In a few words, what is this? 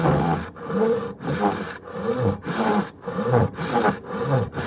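hand saw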